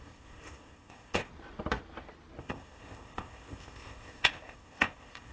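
Scattered light clicks and taps of a clear plastic motorcycle windscreen being handled and pressed onto the mounting nibs of its brackets, about eight in all, the sharpest about four seconds in.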